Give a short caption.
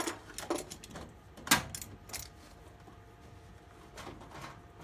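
Irregular clicks, knocks and rattles of a plastic-and-rubber washing-machine drain hose and its fittings being worked back into place inside the machine.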